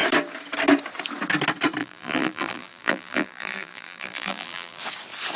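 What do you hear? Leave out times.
Handling noise.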